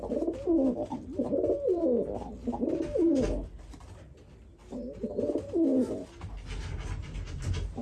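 Domestic fancy pigeons cooing: a run of low coos that fall in pitch, a short pause about three and a half seconds in, then another run of coos.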